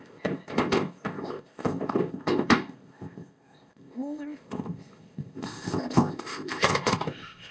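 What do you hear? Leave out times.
Cordless drill/driver running in several short bursts to drive screws into a wooden cabinet, with knocks and clicks of wood and hardware being handled between the bursts.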